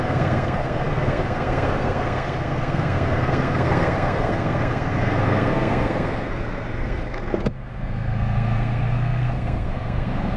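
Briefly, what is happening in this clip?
Kawasaki Versys 650 parallel-twin motorcycle engine running under way, under a heavy wash of wind and tyre noise over cobblestone paving.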